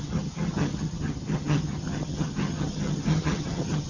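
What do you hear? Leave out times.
Heritage passenger train running along the line, heard from an open carriage window: a steady low drone and hiss with fast, even clatter from the wheels and running gear.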